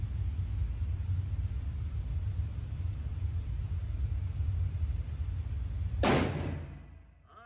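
A single .44 Magnum revolver shot about two-thirds of the way through, the loudest sound, ringing on briefly in the indoor range. Before it, a steady low rumble.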